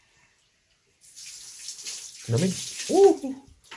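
Water splashing and sloshing from a plastic bag being dipped into a spring pool and poured out. It starts about a second in.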